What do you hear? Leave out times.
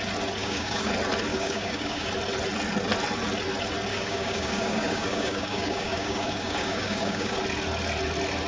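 Benchtop drill press motor running with a steady hum while a fine bit drills stitching holes through a leather knife sheath face.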